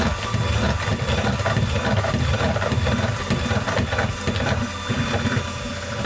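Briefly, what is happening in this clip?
Electric hand mixer running steadily, its beaters churning cake batter in a bowl.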